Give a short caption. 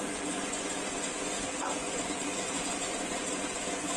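A steady machine hum holding several even tones.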